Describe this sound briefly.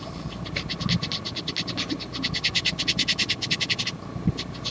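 Felt-tip marker scratching across paper while colouring in, in rapid back-and-forth strokes, faint. The strokes come in three runs with short pauses between them, the last one brief.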